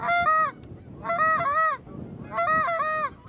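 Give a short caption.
Canada geese honking from a flock overhead.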